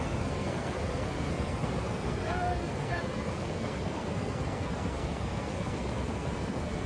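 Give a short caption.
Låtefossen waterfall and the white-water rapids below it, a steady rushing of falling and churning water.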